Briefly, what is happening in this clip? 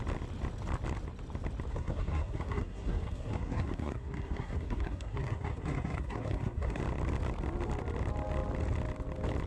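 Road and wind noise from a velomobile in motion: a steady low rumble with many small rattles.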